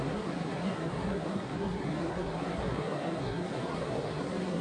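Steady industrial hum and noise of a car assembly hall, a continuous machinery and ventilation drone with a low steady hum underneath.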